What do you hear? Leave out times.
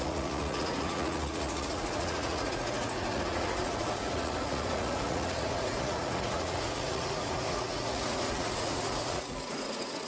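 Log-house milling machine's rotating cutters biting into a round timber log, a loud, dense cutting whir with chips thrown off.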